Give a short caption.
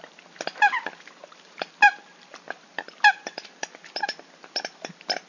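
Eurasian coots giving fight calls: a rapid, irregular series of short, sharp notes.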